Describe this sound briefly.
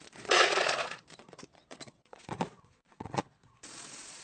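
Snack packaging crinkling and rustling while snacks are tipped out of bags into clear plastic storage containers.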